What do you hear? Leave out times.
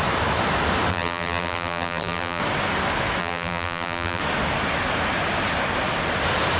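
Steady outdoor background rumble, a mix of traffic and distant falling water.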